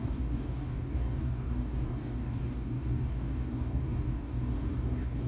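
Steady low background hum and rumble with no distinct events: the light brush strokes of the painting are not heard over it.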